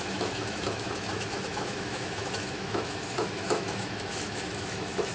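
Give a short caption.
Wire whisk beating thickening egg yolks and sugar in a stainless steel saucepan, with scattered clicks and scrapes of the whisk against the pan, over a steady low hum.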